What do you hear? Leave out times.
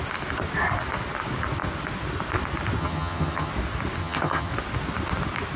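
Small twig campfire crackling, with irregular sharp pops.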